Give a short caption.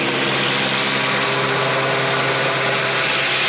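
Light turbine helicopter lifting off and flying: steady rotor thrum with a high turbine hiss.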